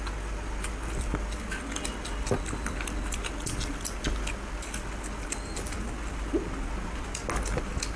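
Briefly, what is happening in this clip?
Mouth-close eating sounds of fuchka (panipuri) and chowmein: chewing, with a few scattered sharp crunches and clicks as the crisp puri shells are bitten, over a steady low hum.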